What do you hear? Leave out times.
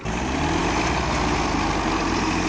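Two diesel tractors chained back to back in a tug-of-war, both engines running hard under full load and belching black smoke.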